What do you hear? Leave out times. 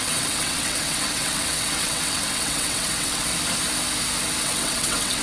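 Kitchen tap running in a steady stream into a bowl in a stainless-steel sink, filling it to soak.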